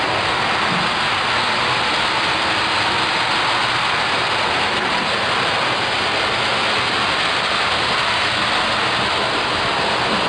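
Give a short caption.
Bachmann BR Standard Class 4MT tank model locomotive running on the layout: a steady hiss of its wheels rolling on the track.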